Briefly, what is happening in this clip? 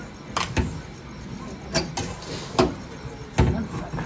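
Metal spoon and tongs clinking and scraping against a steel wok while stirring food: a series of sharp clinks, about seven.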